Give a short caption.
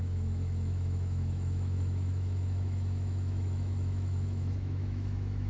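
An all-terrain vehicle's engine drones steadily inside the cab as it drives across rough ground.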